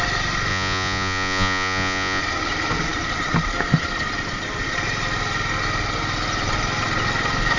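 Motorcycle engine running steadily while being ridden along a rough, muddy dirt track, heard from the rider's seat. A few brief low knocks come through between about one and a half and four seconds in.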